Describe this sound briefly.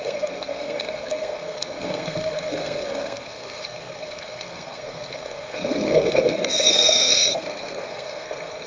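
Scuba diver breathing through a regulator, heard underwater.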